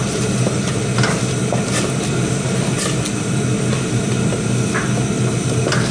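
Saucepan of chopped onions and tomato paste simmering on the hob: a steady sizzle and bubbling with scattered small pops. The onions are being brought to the boil to soften.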